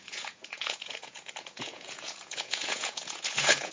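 Foil wrapper of a trading-card pack crinkling as it is pulled open by hand: a dense run of sharp crackles, loudest near the end.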